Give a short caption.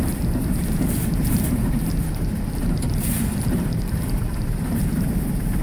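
Steady low rumble of a car driving, heard from inside the cabin, with a few faint ticks scattered through it.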